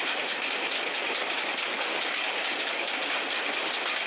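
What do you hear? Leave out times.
Steam-hauled train running along the line, heard from a carriage window: a steady, unbroken noise of the wheels on the rails and the moving train, with no change in speed or any single loud event.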